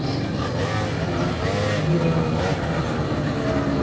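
Small motor scooter running as it rides slowly up close, with faint voices in the background.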